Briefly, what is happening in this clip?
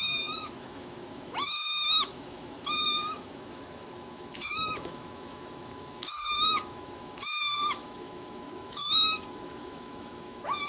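Kitten meowing repeatedly.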